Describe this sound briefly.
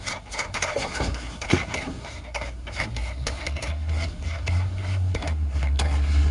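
Small metal parts clicking and tapping as a lathe's indexing attachment is fitted and adjusted by hand.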